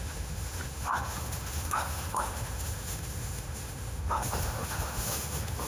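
A dog barking four short times: three barks about half a second to a second apart, then one more a couple of seconds later.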